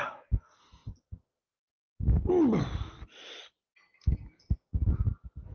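A man breathing hard and grunting with effort through a set of seated cable rows, with one voiced groan falling in pitch about two and a half seconds in. A few short knocks sound in between.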